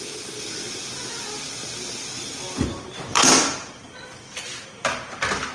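A steady stovetop hiss cuts off about three seconds in. Then comes a knock and a loud, short clatter of a cooking pot being taken off the gas stove, followed by a few light knocks.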